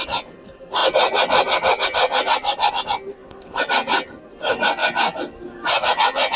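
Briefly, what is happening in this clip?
Gritty scraping of a Type 4 engine's 96 mm cylinder barrel being twisted back and forth by hand against its cylinder head, with rubbing compound between them, lapping the sealing faces flat so the two metal surfaces mate. It comes as bouts of quick, rhythmic strokes with short pauses between them.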